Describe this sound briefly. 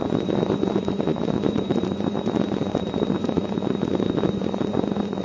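Light helicopter's engine and rotor running steadily, heard from inside the cockpit as a constant hum with a noisy whir over it.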